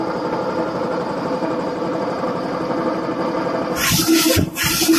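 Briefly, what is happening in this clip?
Belt-driven piston air compressor running steadily.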